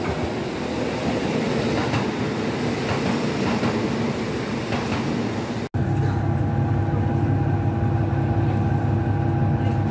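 Ise Railway single-car diesel railcar idling at the platform, its engine heard from outside with a few faint clicks. About five and a half seconds in, the sound cuts to inside the passenger cabin, where the idling engine is a steady low hum.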